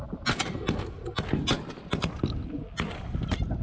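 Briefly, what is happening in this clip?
Volley of shotgun shots at a passing flock of geese.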